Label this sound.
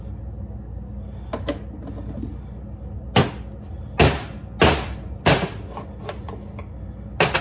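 portafilter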